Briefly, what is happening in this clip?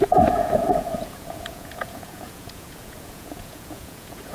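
Muffled underwater water noise heard through an action camera's waterproof housing.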